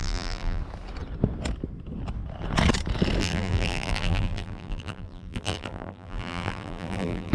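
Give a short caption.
Metal zip-line pulley and clip hardware rattling and clicking along a cable.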